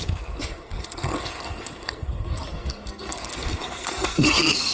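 A big blue catfish splashing and thrashing at the water's surface while hooked on a line, with the loudest splash about four and a half seconds in.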